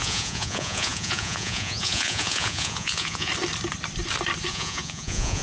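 Irregular rustling of dry leaves and twigs with light knocks and scrapes as a bamboo tube crab trap is handled and set at a burrow in the undergrowth. The loudest rustles come a little over one and a half seconds in and again about two and a half seconds in.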